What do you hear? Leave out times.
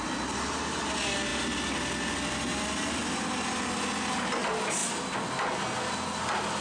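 Daewoo Solar S300LC-V crawler excavator running: a steady diesel engine drone with hydraulic whining tones that shift in pitch now and then as the machine works. Its steel tracks are moving through wet mud.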